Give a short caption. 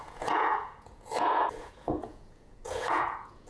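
Chef's knife chopping a red onion on a wooden cutting board.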